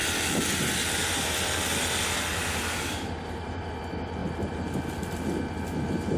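An engine running steadily with a low hum, under a hiss that cuts off abruptly about three seconds in, with scattered rustling.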